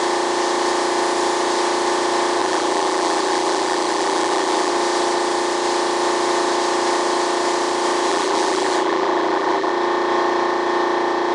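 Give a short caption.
Gravity-feed paint spray gun hissing as it sprays a coat, over a steady machine hum.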